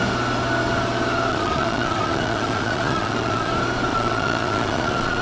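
Treadmill running with inline skate wheels rolling on its moving belt: a steady hum with a high whine that wavers slightly in pitch.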